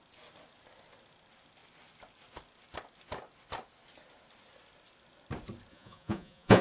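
Metal parts of a Delco CS-130 alternator clicking and knocking together as its housing halves are fitted back over the rotor and stator by hand. A few light clicks come first, then a quick run of sharper knocks, the loudest near the end.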